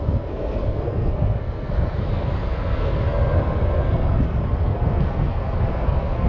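Wind buffeting the microphone at speed over the steady rolling of longboard urethane wheels on asphalt during a fast downhill run.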